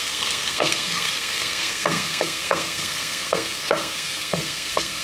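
Diced chicken, onions and peppers sizzling in a nonstick frying pan while a wooden spatula stirs them. The spatula knocks against the pan about ten times.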